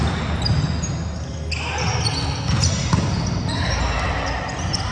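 Indoor court game in a gym: a ball thumping, short high squeaks from sneakers and players' voices, all echoing in a large hall.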